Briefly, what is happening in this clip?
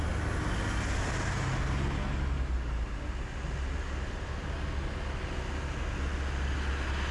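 A car driving along a road: a steady low engine and road rumble, with a rushing hiss that swells and fades several times.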